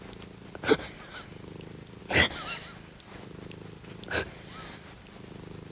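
Domestic cat purring steadily, broken three times by short, sharp bursts of noise.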